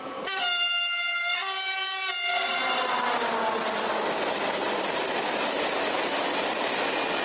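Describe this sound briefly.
A freight train locomotive's horn sounds two blasts as it approaches, a driver's greeting to the trackside onlooker.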